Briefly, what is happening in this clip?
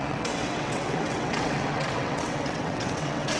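Hockey sticks clacking and tapping against the ball and the ice in a boot-hockey game, scattered sharp knocks echoing in a large rink hall, with players' distant calls.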